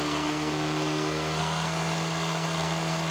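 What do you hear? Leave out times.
Honda PGM-FI scooter engine revved with the rear wheel spinning free.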